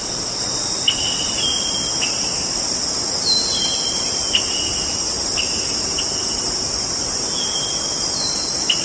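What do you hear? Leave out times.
A steady, high-pitched chorus of crickets or similar insects.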